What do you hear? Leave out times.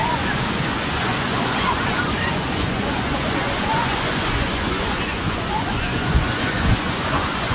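Small surf breaking and washing through shallow water as a steady rush of foam, with beachgoers' voices calling and shouting in the water.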